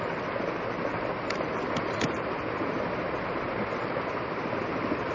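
Steady hiss of the recording's background noise, with three faint short clicks about one and a half to two and a quarter seconds in.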